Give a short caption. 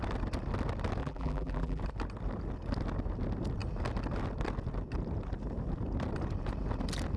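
Mountain bike riding fast over a rough dirt trail: loud wind rush on the microphone mixed with constant rattling and knocking from the bike over the bumps.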